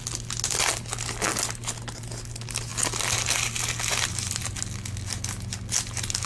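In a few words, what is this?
foil wrapper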